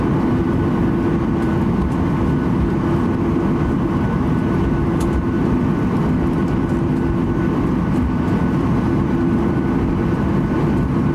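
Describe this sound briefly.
Boeing 737-800 cabin noise while taxiing: a steady drone from its CFM56-7B turbofan engines at low taxi power, with a low rumble and a steady hum heard from inside the passenger cabin.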